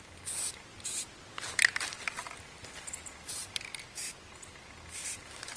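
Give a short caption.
Aerosol spray-paint can let off in short hissing spurts onto a deer skull, a few separate bursts with small clicks and rustles between them.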